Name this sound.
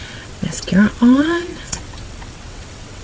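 woman's voice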